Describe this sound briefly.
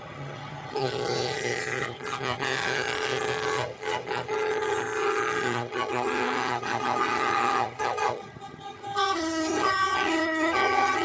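Lorry air horns sounding as trucks pass.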